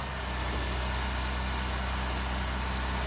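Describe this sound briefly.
2004 International 7400 dump truck's International DT530 8.7 L inline-six diesel engine idling steadily.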